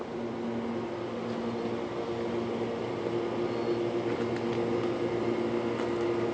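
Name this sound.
mechanical hum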